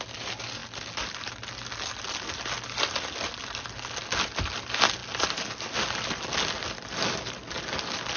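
Clear plastic wrap crinkling continuously as hands unwrap a bundle of bagged diamond-painting drills.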